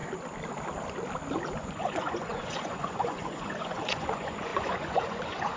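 River water flowing past a wading angler, a steady rush of noise with many small splashes and ticks; a single sharp click about four seconds in.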